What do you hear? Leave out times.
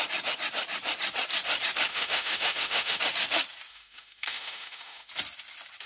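Dry wooden branches crackling and snapping as they are broken and handled.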